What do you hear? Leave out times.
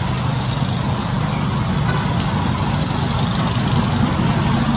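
Steady low outdoor rumble.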